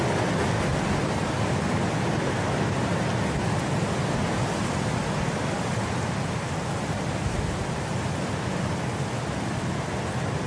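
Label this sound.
rain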